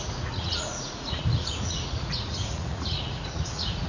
Morasko, near garbage truck depot - bird activity during light rain
swarms of birds active in a small park nearby. spacey chirps. rosters and peacocks behind the fence voicing their presence. faint sounds of a mass in a church a few hundreds meters away. worker power-washing the trucks on the other side.